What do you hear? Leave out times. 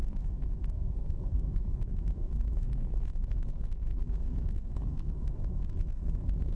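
Car driving, heard from inside the cabin: a steady low rumble of engine and road noise.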